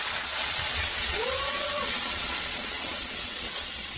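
Blended tomatillo and serrano salsa verde poured into very hot oil in a deep metal pan, sizzling and hissing loudly, then slowly easing off as the salsa settles into the oil.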